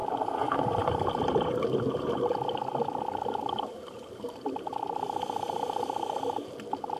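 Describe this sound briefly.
Underwater sound picked up by a diver's camera.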